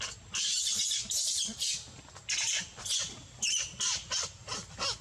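Young macaque screaming with its teeth bared: a fast string of short, shrill squealing cries, about two to three a second, some rising in pitch.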